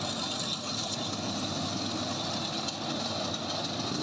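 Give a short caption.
Yanmar YH850 rice combine harvester running steadily while harvesting: diesel engine and threshing machinery with a steady high whine over the engine noise.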